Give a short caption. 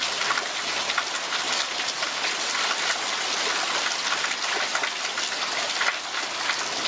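Steady rain falling: a dense, even patter of many drops.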